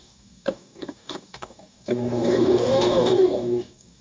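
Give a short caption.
Brother ST371HD sewing machine stitching a straight stitch through two layers of knit fabric, in two short runs.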